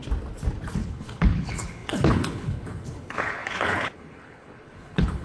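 Table tennis ball clicking and bouncing, with scattered thuds from players' shoes on the court floor; a denser clatter of noise comes just before three and a half seconds in.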